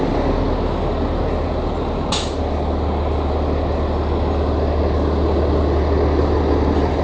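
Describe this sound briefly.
Transit bus's diesel engine idling close by, a steady low rumble.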